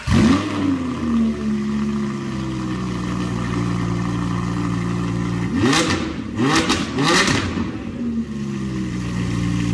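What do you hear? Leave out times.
Audi R8 V10 Plus's naturally aspirated 5.2-litre V10 cold-started through a valved Fi Exhaust system.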